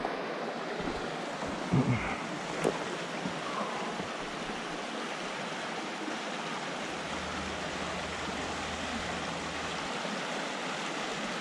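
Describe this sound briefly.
Creek water rushing over a shallow riffle: a steady, even hiss of flowing water.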